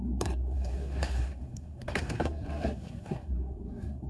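Handling noise on the camera as it is carried and moved: a low rumble with a few sharp clicks and knocks spread through.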